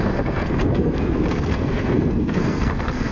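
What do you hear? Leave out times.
Wind rushing over the camera microphone and a mountain bike's tyres rolling fast on a dirt trail, with the bike's rattles and knocks over bumps.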